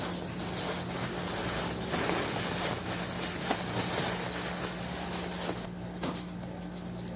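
Thin printed wrapping paper crinkling and rustling as hands fold it around a soft fabric-wrapped gift, with a few small clicks.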